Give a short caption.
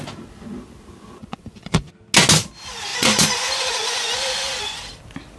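Power tools run in several short stretches, whirring with pitch that wavers and glides, between sharp knocks and clatter of wooden panels.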